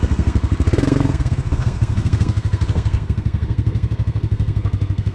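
A motorcycle engine idling close by, with an even, rapid pulse.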